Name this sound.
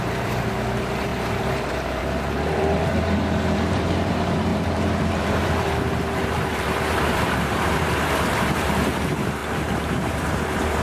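boat engine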